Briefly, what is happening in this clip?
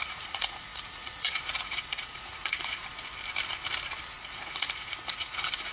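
Irregular sharp metallic clicks and clinks from a springform cake pan being handled and turned.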